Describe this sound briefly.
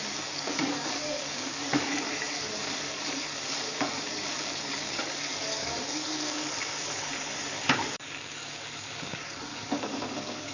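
Mutton pieces frying in a large metal pot, sizzling steadily while a metal slotted spoon stirs them.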